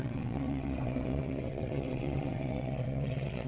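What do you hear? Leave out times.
Classic first-generation Ford Mustang's engine idling steadily through its exhaust with an even, low note.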